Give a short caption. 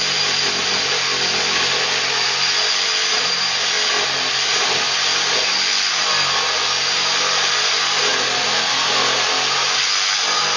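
Electric jigsaw running steadily as it saws through a wooden board, with a constant high motor whine.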